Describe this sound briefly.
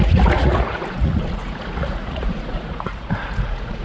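Stand-up paddleboard moving through still canal water: water washing and splashing along the board's nose as it is paddled, with a few low thumps from the strokes.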